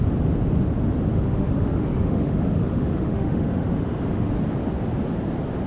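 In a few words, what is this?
ocean surf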